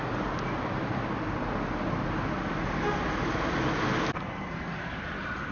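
Steady street ambience with a traffic-like hum. It cuts off abruptly a little over four seconds in, leaving a quieter background.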